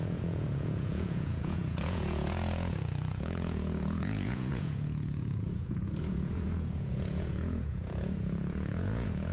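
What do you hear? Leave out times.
Racing quad (ATV) engine running and revving up and down, with scraping and clattering over rough ground.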